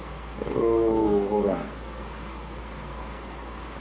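A man's voice giving one drawn-out, wordless 'uhhh' lasting about a second, its pitch sinking slightly at the end, over a steady low room hum.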